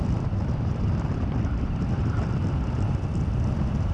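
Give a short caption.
Two-seater go-kart driving at speed, its motor whining in pitched tones that rise and fall, over a heavy low rumble of wind and vibration on the kart-mounted camera.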